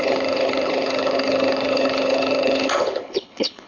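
Wall fan motor, blade removed, running on mains power with a steady hum: the abnormal noise of a worn shaft and bush. It cuts off with a click about three seconds in and dies away.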